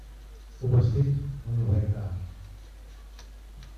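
A man speaking into a handheld microphone: one short phrase about a second in, then a pause in which two faint clicks are heard near the end, over a steady low hum.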